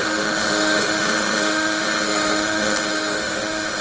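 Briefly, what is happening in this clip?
Hydraulic cylinder welding machine running: a steady mechanical hum with many even overtones over a hiss, with scattered faint clicks.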